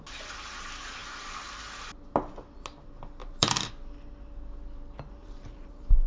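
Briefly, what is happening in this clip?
Kitchen handling sounds: a spoon and dishes clicking and knocking a few times.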